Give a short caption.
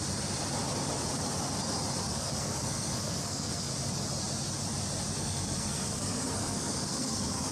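Steady outdoor background noise: a continuous hiss over a low hum, unchanging throughout.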